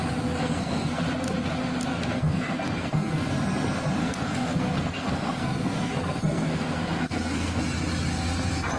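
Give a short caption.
Remote-control toy excavator's electric motors and gears whirring steadily as the boom and bucket swing and dig.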